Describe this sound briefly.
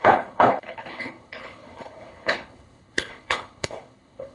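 Wooden mallet knocking a bark-covered fir log onto a wood lathe's drive spur.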